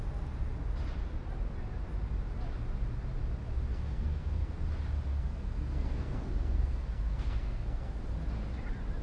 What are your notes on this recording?
A 20 minute meditation in Forbury Gardens overlooking the bandstand and Abbey Gateway. Construction work and the Inner Distribution Road behind dominate the soundscape and generate a lot of low-frequency rumble. This is punctuated with a light breeze blowing through the trees, pigeon calls, young children exploring the park with their carers and the chat of workers from the surrounding offices walking past. Recorded using a spaced pair of Sennheiser 8020s on a SD MixPre 6.